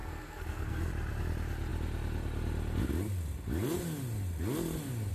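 Suzuki RF600R's 600 cc double-overhead-cam, 16-valve four-cylinder engine idling through an Akrapovic aftermarket exhaust. About halfway through, the throttle is blipped three times, the revs rising and falling back each time. The owner says it is running a little rough on old fuel.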